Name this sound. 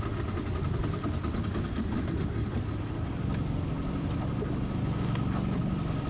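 boat engine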